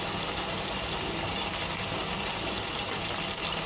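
Masala gravy simmering in a steel pan, a steady low bubbling hiss. A few faint clicks come near the end as a spoon lays kababs into the gravy.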